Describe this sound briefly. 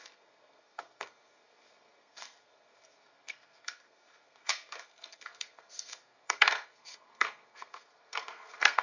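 Hands handling a paper planner and a clear plastic sleeve.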